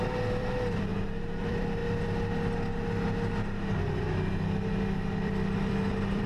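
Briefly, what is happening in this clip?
New Holland TM165 tractor's diesel engine running at steady revs as it drives and ploughs snow, heard from inside the cab, with a steady whine over the engine note.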